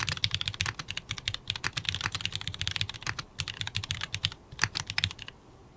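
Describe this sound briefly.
Fast continuous typing on a Keycult No. 2/65 mechanical keyboard with a brass plate, GMK keycaps and retooled linear Cherry MX Black switches, keystrokes clacking in steady runs broken by a few brief pauses. The builder says the stabilizers and some centre switches still have some spring and stabilizer ping.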